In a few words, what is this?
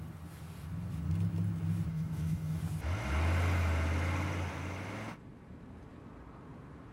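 car engine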